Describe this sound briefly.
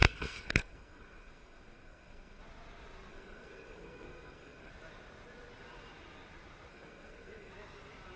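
Indistinct voices and hall ambience at an indoor swimming pool.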